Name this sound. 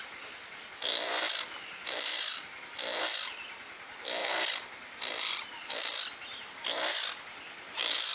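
ferret-badger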